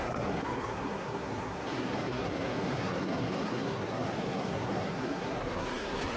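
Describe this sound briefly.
Rushing whitewater of river rapids: a steady wash of noise with no break.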